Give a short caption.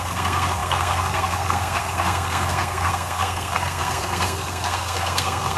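A steady low machine hum.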